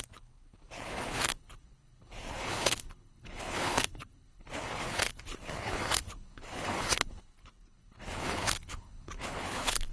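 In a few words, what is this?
kinetic sand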